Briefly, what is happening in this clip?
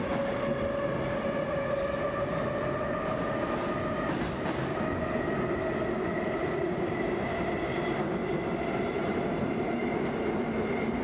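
Inside a Moscow 2024 (81-775.2/776.2/777.2) metro car running through the tunnel.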